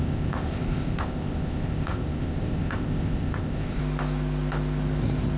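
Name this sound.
clicking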